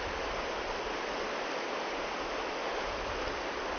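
Klamath River running fast through a shallow whitewater riffle: a steady, even rush of water that does not change.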